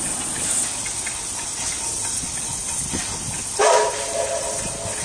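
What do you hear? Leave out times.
Class 33 'Crompton' diesel locomotive running away.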